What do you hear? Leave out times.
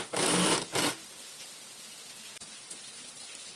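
Industrial coverstitch machine (galoneira) sewing bias binding onto a fabric edge through a binder attachment.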